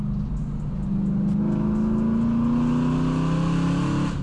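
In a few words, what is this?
car engine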